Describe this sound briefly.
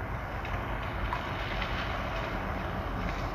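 Steady outdoor background noise.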